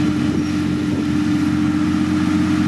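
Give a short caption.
Diesel engine of heavy road-building machinery running steadily under work, its note shifting slightly in pitch a few times.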